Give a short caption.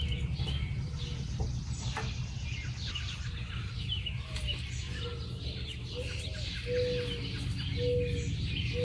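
Outdoor backyard ambience of many small birds chirping and twittering.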